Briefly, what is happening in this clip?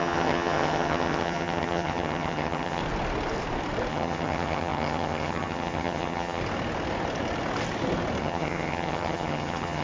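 Outdoor ambience of a quiet residential street.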